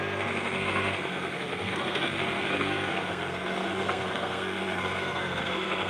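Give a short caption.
An engine idling steadily with an even, pulsing low running note, unchanging throughout.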